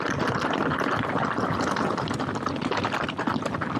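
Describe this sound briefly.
Mountain bike riding over a rough, rocky trail: a constant rattle and crunch of tyres and bike parts over stones, swelling louder in stretches.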